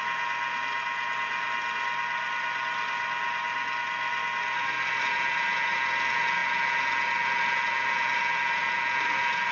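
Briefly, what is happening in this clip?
Milling machine spindle running steadily with a high motor whine while an end mill cuts an 8 mm-pitch helix into a plastic rod turned by a leadscrew-driven dividing head.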